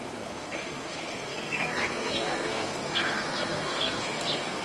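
Birds chirping repeatedly, with many short high calls starting about one and a half seconds in, over a steady rushing noise of water at a lake dam.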